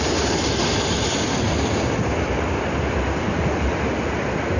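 Sea waves breaking and washing in at a river mouth, with a brighter rush of surf in the first two seconds. Wind buffets the microphone, adding a low rumble.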